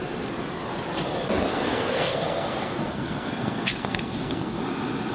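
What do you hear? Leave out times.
Gas-canister smoke cannon (thermal fogger) running with a steady jet hiss as it blows a strong stream of vaporised kerosene-and-bipin fog into beehive entrances against varroa mites.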